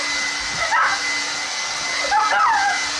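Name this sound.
hair dryer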